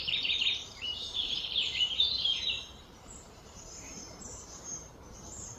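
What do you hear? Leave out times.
A songbird singing.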